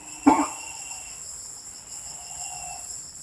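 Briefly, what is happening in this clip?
Steady high-pitched drone of insects.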